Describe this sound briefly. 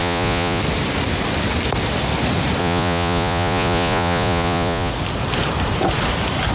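Low, steady hiss of a steak sizzling on a grate over campfire coals, with a few sharp clicks.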